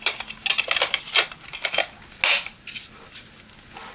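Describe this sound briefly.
Hard plastic clicks, taps and scrapes as a handheld garment steamer is handled and its brush and lint-pad attachments are fitted and removed. About a dozen sharp clicks are scattered through.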